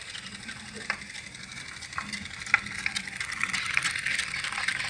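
Homemade tin-can pop-pop (otok-otok) boat running on water, its little steam engine making a fast, steady rattle with a few sharper clicks.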